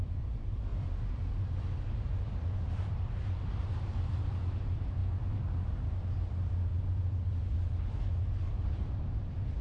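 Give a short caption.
Car driving along a wet country lane: steady low wind rumble on the microphone over road noise, with the hiss of tyres on the wet surface swelling several times.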